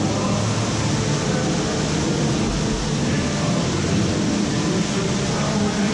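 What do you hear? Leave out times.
Steady, dense ambience of a boat dark ride: a loud wash of noise with faint tones of the show soundtrack running under it.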